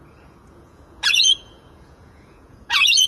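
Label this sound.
parrot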